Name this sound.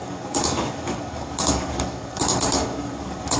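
computer keyboard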